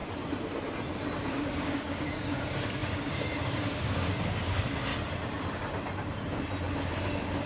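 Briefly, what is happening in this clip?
Freight train of double-stack container cars rolling past, with the steady rumble and clatter of steel wheels on the rails and faint thin squeals now and then.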